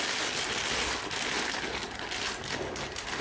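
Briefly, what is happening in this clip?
Thin clear plastic bag crinkling and rustling in the hands while a small remote control is packed into it, a dense run of fine, irregular crackles.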